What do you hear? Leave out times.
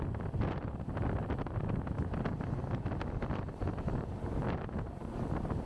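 Wind buffeting the microphone at the open door of a passenger coach, over the steady running noise of the train moving at speed along the track.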